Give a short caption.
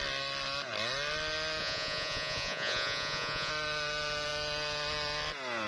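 Maestro mini two-stroke chainsaw running at full throttle, ripping lengthwise through a lamtoro (leucaena) log.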